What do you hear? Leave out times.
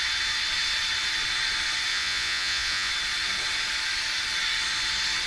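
Philips Thermo Protect hair dryer running steadily on cold air to set a blow-dried quiff: an even rush of air with a thin steady whine.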